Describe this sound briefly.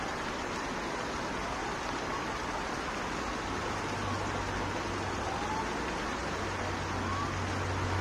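Outdoor park ambience: a steady rushing noise.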